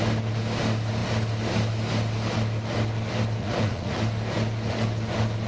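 Beechcraft Baron 58TC's twin turbocharged piston engines and propellers droning steadily at approach power, heard inside the cabin on final approach with the gear down. A rhythmic pulsing about two to three times a second runs through the drone.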